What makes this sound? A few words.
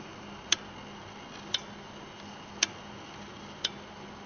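ticks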